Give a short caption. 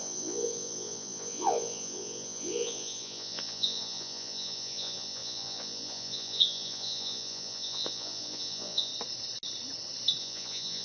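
Tropical rainforest night chorus: insects trilling steadily and high, over runs of short, falling call notes from frogs lower down.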